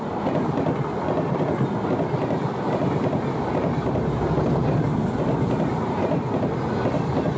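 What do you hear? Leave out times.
EMD WDG4D diesel locomotive and its passenger express passing at speed.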